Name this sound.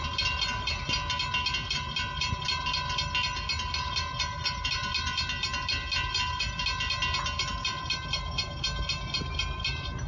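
crossing bell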